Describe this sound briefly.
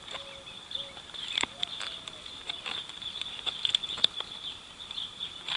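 A steady high-pitched insect trill, with scattered light clicks and rustles of small items being handled and a plastic card slipped into a fabric belt pouch.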